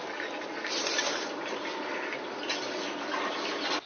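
Water splashed from a steel tumbler onto a hot dosa griddle, hissing and sizzling, with two louder bursts. The sound cuts off suddenly near the end.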